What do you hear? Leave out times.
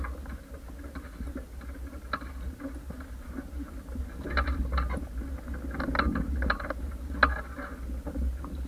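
Water rushing and splashing against the hulls of a small sailing catamaran under way, with irregular sharp spray and slap ticks over a steady low rumble.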